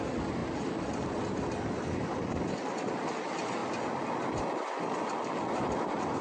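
Steady road and wind noise from a moving car, with a few low bumps.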